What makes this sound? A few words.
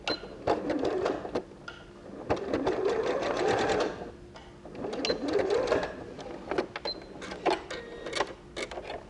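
sewing machine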